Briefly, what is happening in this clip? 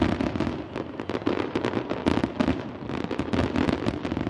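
Fireworks display.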